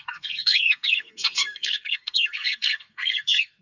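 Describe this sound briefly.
Male budgerigar warbling and chattering almost nonstop, a dense run of rapid chirps, squawks and trills with only brief pauses: the courtship chatter of a cock budgie in strong breeding condition.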